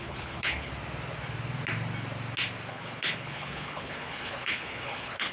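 Seven sharp, short knocks, most about two-thirds of a second apart, as a knife handle is driven down onto the blade's tang. A steady low hum runs underneath.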